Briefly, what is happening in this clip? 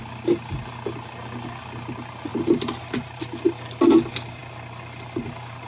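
Small clicks and taps of hands working craft vinyl on a wooden tabletop: a weeding pick and vinyl sheets being handled.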